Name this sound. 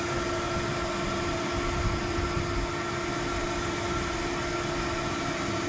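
hole saw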